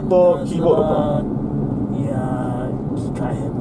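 Steady low drone of road and engine noise inside a moving car's cabin, with voices over it in the first second and a half.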